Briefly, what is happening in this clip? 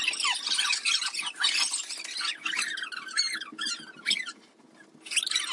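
Children squealing and shrieking with excitement, high-pitched and overlapping.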